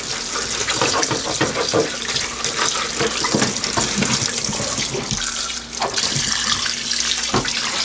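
Kitchen faucet running in a stainless steel sink, the stream splashing onto a whole raw duck as gloved hands rub and rinse it, with a few light knocks against the board and sink.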